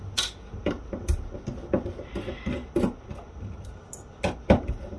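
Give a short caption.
Precision screwdriver backing out the small screws that hold the circuit board into a plastic cordless phone handset. Irregular clicks and taps of the driver, plastic case and loose screws on the table.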